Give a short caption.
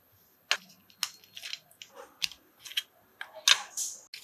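Irregular light clicks, taps and scrapes of a small plastic pull-back toy car being taken apart by hand with a thin metal pin tool.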